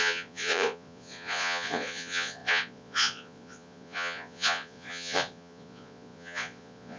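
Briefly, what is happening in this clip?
Kitchen utensils clinking and scraping: about a dozen short knocks and scrapes of dishes and a spoon, with a short rustling scrape among them, while dry fruits are readied for the kheer pot.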